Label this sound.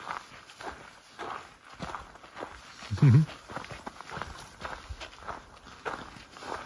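footsteps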